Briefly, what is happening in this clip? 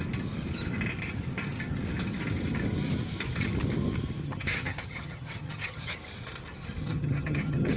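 Wind rumbling on the microphone of a phone carried on a moving bicycle, with light rattling clicks.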